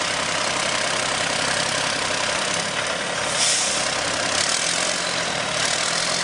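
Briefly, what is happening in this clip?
Cummins L10-300 six-cylinder turbocharged diesel of a concrete mixer truck idling steadily.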